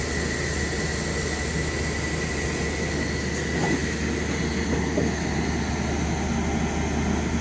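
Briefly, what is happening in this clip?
Enterprise passenger train, propelled by a 201 Class diesel locomotive, pulling out of a station with a steady diesel rumble.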